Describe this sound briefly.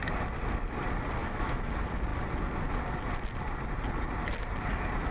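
Steady rattling, crackling noise of a racing bicycle ridden fast on asphalt, picked up through a camera mounted on the bike: road vibration shaking the mount, with sharp clicks now and then.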